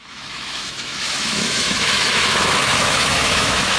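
A car driving on a snow- and slush-covered road, its tyres hissing through the slush. The sound builds as the car approaches and is loudest about three seconds in, as it passes close by.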